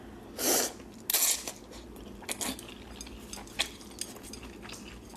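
Ramen noodles slurped from chopsticks in two short bursts about half a second in, then close-up chewing with many small wet mouth clicks.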